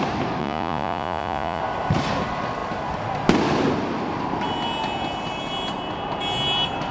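Fireworks going off: two sharp bangs, each with a short echoing tail, over a steady street din. A high steady tone sounds for about two seconds near the end.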